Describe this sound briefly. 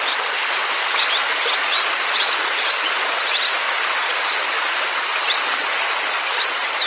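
Shallow river water running over rocks: a steady rushing and trickling.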